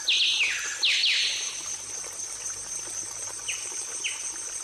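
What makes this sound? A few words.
bird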